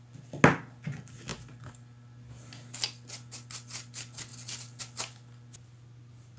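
Paintbrush bristles sweeping dust off an opened laptop's chassis, a quick run of about a dozen short scratchy strokes in the middle, after a single sharp knock about half a second in. A low steady hum lies underneath.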